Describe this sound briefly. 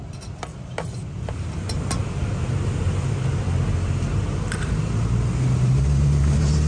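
Chef's knife chopping a banana on a bamboo cutting board.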